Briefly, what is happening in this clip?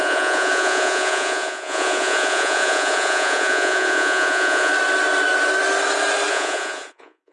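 Drill press running, its bit boring holes into an MDF disc: a steady motor sound with a whine that wavers slightly in pitch.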